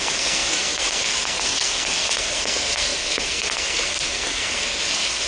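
Steady rain falling, a soft even hiss, with irregular sharp drops ticking close by.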